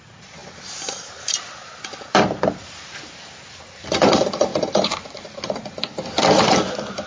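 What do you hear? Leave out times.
Camp cookware being handled: scattered clinks and knocks of pots, lids and utensils.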